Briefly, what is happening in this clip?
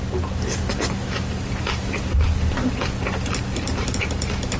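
Close-up chewing of a mouthful of crispy fried chicken and salad greens: faint, scattered crunching clicks.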